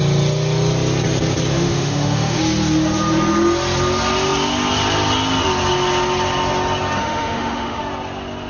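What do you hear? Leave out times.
Engine of a big-wheeled 1970s Chevrolet convertible donk idling at the drag-strip start line.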